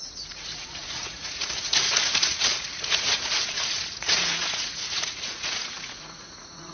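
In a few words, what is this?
fabric rustling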